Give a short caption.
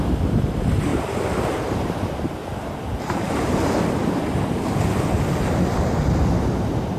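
Ocean surf breaking and washing up on a sandy beach.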